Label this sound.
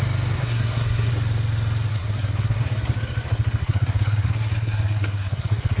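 vehicle engine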